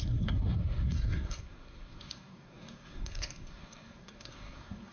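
Small clicks and rubbing as the overrunning clutch of a Briggs & Stratton 8 hp engine's pull starter is unscrewed by hand from the crankshaft, then a single loud, sharp clank near the end.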